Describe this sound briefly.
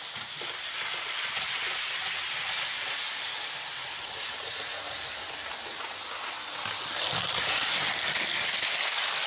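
HO-scale model train running on the layout track, a steady rolling rattle of metal wheels on rail and motor.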